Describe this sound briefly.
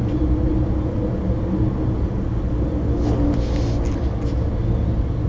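Steady low background hum.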